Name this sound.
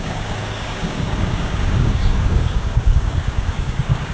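plastic sheeting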